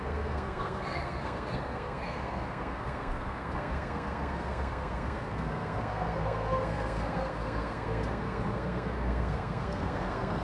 Trida miru, Pardubice, Česko - Trida miru
Recorded as part of the graduation work on sound perception.